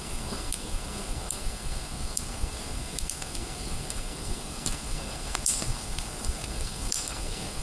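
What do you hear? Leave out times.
Small dry twigs snapped by hand one at a time while gathering kindling for a fire.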